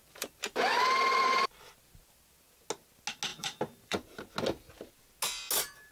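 An espresso machine's grinder motor runs briefly: a whine that rises and settles to a steady pitch for under a second. Then comes a string of clicks and knocks of the metal portafilter being handled and fitted, with a short hiss near the end.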